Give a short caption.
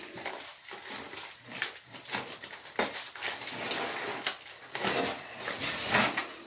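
Packaging being handled while unboxing a body vibration platform: plastic wrap and cardboard rustling and crinkling continuously, with small knocks.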